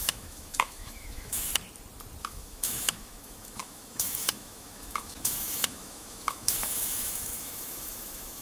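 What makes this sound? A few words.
sprinkler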